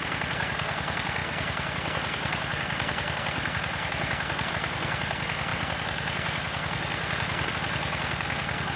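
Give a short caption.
Small petrol engine running steadily with a rapid, even beat, belt-driving a miniature water pump.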